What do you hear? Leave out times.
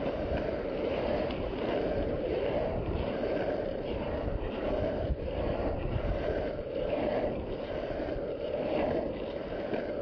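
Longboard wheels rolling on rough asphalt: a continuous rumble that swells and dips slightly as the board's speed changes.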